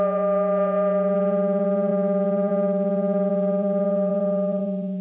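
Alto saxophone holding one long low note, steady with a slight waver, fading out near the end.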